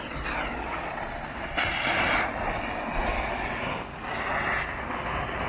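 Small disc-shaped fireworks lit on the ground hissing as they spray sparks, several going at once. A sudden louder burst comes about one and a half seconds in.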